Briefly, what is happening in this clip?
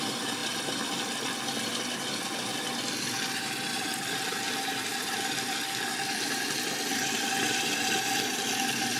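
Kohler Wellworth toilet tank refilling through a Mansfield tilt-style fill valve.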